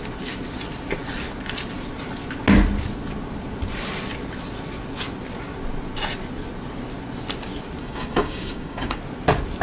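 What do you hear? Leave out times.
Gloved hands handling trading cards.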